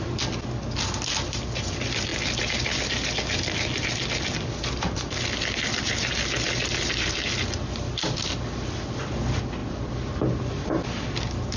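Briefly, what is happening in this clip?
Gloved hands handling thick cookie dough on parchment paper.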